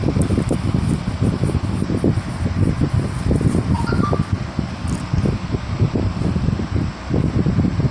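Low, fluttering background rumble of room noise on the microphone, with two faint short beeps about three and a half seconds in.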